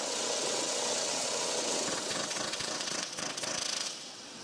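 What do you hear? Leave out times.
Dense, continuous rapid hammering and rattling of pneumatic tools on an assembly shop floor.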